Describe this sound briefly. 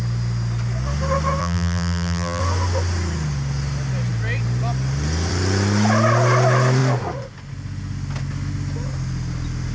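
Off-road Jeep engine running at a low, steady rumble while rock crawling, revving up and easing back several times as it works over the ledges.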